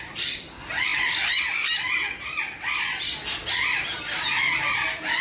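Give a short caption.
A flock of parrots in an aviary screeching and squawking, many harsh calls overlapping.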